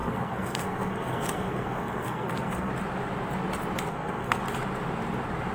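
Tarot cards being handled as one is drawn from the deck and laid down: a few faint, soft clicks and slides over a steady background hiss.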